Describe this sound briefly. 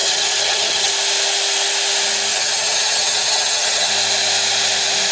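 CNC router spindle running at a steady high pitch while its small bit carves grooves into a wooden board, over a constant hiss of cutting.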